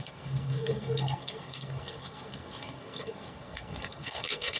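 Light scattered ticks and taps from a bait container being handled and emptied into a bait mix. About three and a half seconds in they turn into a dense rattling rustle.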